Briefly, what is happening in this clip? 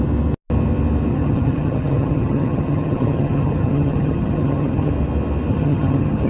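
Airliner cabin noise in flight: a steady, loud drone of engines and airflow with a few steady hums in it.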